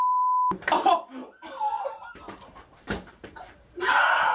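A censor bleep, a steady 1 kHz tone, cuts off under a second in. Men's laughter follows, broken by short sharp sounds, with a louder outburst of voices near the end.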